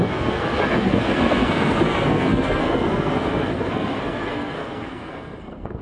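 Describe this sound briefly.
Strong wind buffeting the microphone.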